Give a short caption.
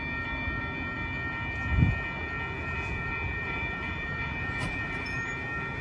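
A car drives past.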